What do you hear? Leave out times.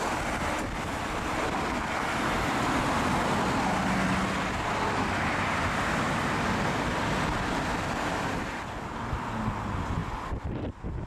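Road traffic noise from passing vehicles.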